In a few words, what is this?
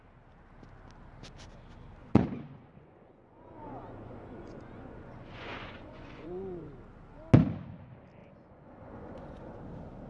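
fireworks rocket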